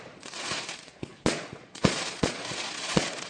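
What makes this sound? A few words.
fireworks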